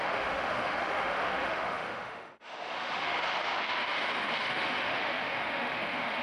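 Jet engines of an Emirates Boeing 777-300ER (GE90 turbofans) running with a steady rush. The sound cuts out briefly about two and a half seconds in, then comes back louder with a faint whine as the airliner taxis close by.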